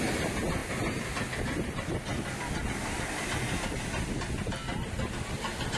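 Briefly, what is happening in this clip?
Wind buffeting the microphone in a steady low rumble, over the wash of surf.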